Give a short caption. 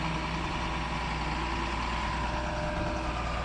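John Deere 4955 tractor's six-cylinder turbo diesel idling steadily.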